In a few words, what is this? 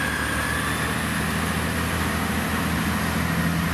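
diesel train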